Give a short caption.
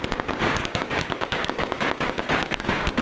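Fireworks display.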